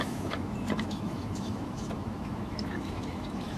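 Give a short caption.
Cold water poured from a graduated plastic jug into the brass boiler of a Mamod MM2 model steam engine through its filler, a steady trickle.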